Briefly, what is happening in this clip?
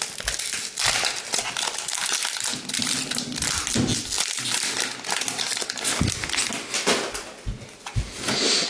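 Foil Pokémon booster-pack wrapper crinkling as it is handled and opened and the cards are pulled out.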